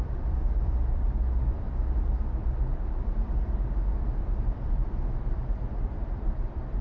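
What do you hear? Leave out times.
A car driving at speed on an expressway: steady low road and engine noise.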